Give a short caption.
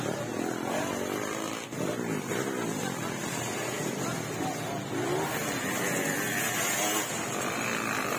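Several motocross dirt bikes racing through a dirt-track corner, their engines overlapping and revving up and down in pitch as riders brake and accelerate out of the turn.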